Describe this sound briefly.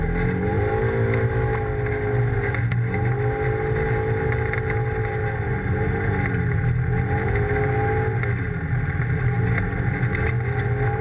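Polaris RZR side-by-side's engine running under way on a dirt road.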